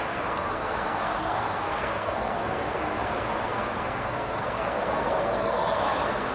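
Steady outdoor background rush that swells slightly about five seconds in, with a few faint high chirps.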